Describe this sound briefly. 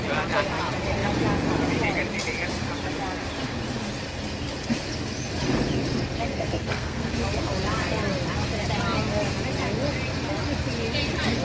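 Canal tour boat's engine running steadily, with indistinct voices of people aboard over it.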